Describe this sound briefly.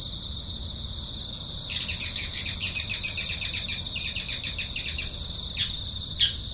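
Outdoor ambience: a steady high-pitched insect drone.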